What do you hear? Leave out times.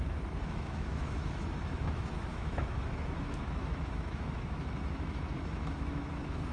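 Steady low rumble of road vehicles idling and passing.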